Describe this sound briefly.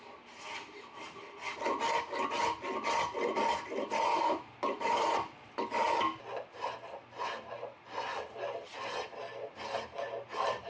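A spokeshave shaving a wooden baseball bat handle by hand.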